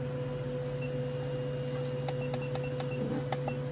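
A steady low electrical hum with a thin constant whine, and a few faint clicks in the middle of the stretch.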